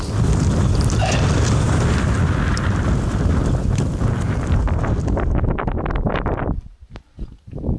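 Wind buffeting the microphone in a loud low rumble. It cuts off abruptly about six and a half seconds in, leaving lighter, intermittent gusts.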